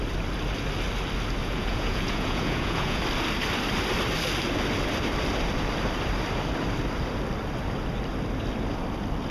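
Sea waves washing at the shoreline, with wind buffeting the microphone; the rush swells louder for a moment about three seconds in.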